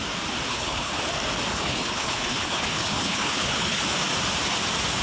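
Steady rushing of a mountain stream tumbling over rocks in a deep gorge.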